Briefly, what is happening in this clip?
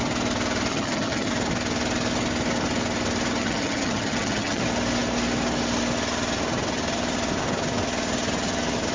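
Boat engine running steadily while under way, its even drone mixed with a broad hiss of water and wind.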